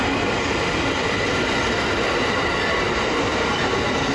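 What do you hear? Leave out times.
JR East 209 series electric train pulling away, its traction motors giving a whine that rises slowly in pitch.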